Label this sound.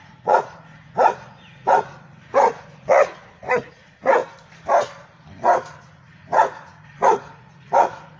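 dog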